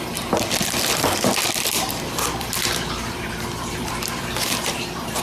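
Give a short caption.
Clear plastic sleeve of laptop paperwork crinkling and rustling as it is handled.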